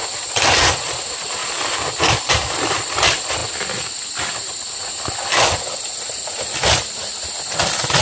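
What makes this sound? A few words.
knocking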